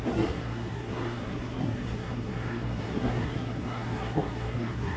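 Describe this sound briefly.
Seoul Line 1 electric commuter train running at speed, heard from inside the passenger car: a steady rumble and hum, with scattered clicks from the wheels on the rails.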